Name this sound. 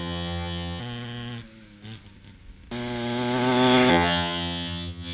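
dirt bike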